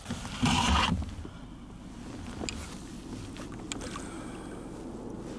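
Kayak on the water with steady low wind rumble on the microphone. A brief loud rustling knock comes about half a second in, and a few light clicks of gear come later.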